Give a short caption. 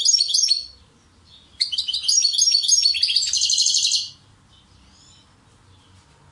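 European goldfinch singing from its cage: two phrases of rapid high notes.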